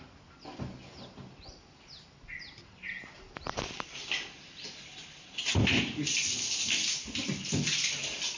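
Water rushing and splashing from the bored-well pipework, starting suddenly with a thump about five seconds in and running on steadily. Before it, small birds chirp briefly.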